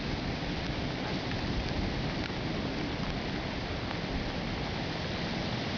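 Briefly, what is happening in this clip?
Hurricane Sandy's storm wind: a steady gale rushing through tree branches and leaves, with a low rumble from the wind buffeting the microphone.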